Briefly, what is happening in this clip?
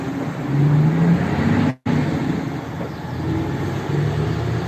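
Road traffic.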